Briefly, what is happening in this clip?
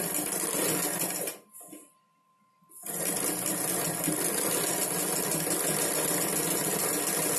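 Sewing machine stitching a patch onto fabric in long runs.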